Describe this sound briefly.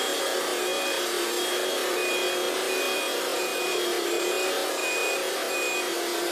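An engine running at steady speed, a constant drone without rises or falls.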